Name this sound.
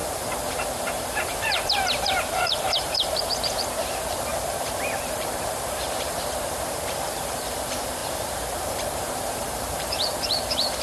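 animal calls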